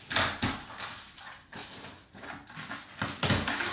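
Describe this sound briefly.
Cardboard shipping box being opened and handled: irregular bursts of rustling and scraping cardboard, a few of them louder.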